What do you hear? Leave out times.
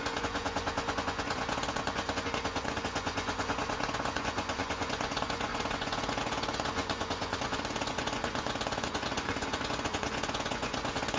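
Boat motor running steadily with a rapid, even beat from its exhaust, just brought back to life after a long struggle to start.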